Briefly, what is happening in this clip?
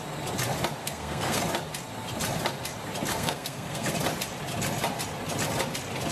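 SIG FD100 automatic butter/margarine packing and wrapping machine running in production, its wrapping mechanism clacking in a fast, even rhythm over a steady mechanical hum.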